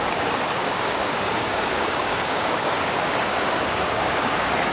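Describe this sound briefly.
Fast mountain water rushing over rocks, a steady even rush that cuts in and cuts off abruptly.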